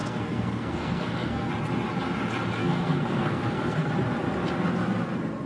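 Steady rumble of passing vehicle traffic, with a few faint ticks.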